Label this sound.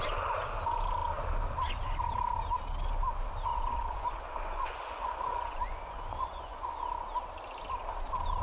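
animal calls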